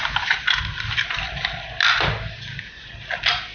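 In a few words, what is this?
cordless drill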